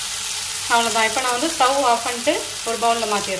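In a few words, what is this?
frying food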